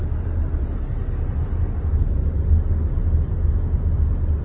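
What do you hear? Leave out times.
Car driving along a road, a steady low rumble of engine and tyre noise heard from inside the cabin.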